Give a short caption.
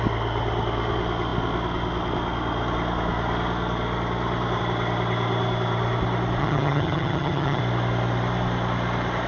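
Caterpillar 3406 inline-six turbo diesel in a Peterbilt 379 semi truck, idling steadily.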